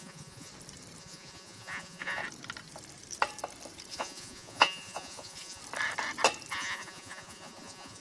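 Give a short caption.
Flour-and-egg coated pork neck chop deep-frying in peanut oil in an aluminium mess tin: a steady high sizzle, broken by sharp pops and clicks at uneven times.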